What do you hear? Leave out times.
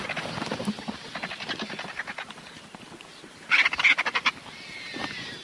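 Vultures calling with harsh, rasping croaks and hisses.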